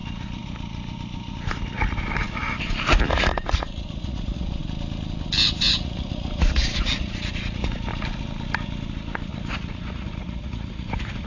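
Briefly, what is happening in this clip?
1974 Mobylette Mobymatic 50V moped's small two-stroke single-cylinder engine running steadily.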